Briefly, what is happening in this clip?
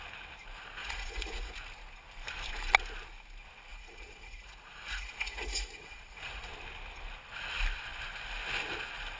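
Mountain bike descending a rocky dirt singletrack, its tyres rolling and crunching over dirt and stones and the bike rattling, with wind rumbling on the helmet camera's microphone.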